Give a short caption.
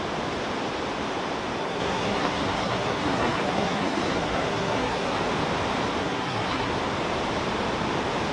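Kinuseo Falls, a 70-metre waterfall on the Murray River, and its whitewater rapids rushing in a steady, loud wash of water noise.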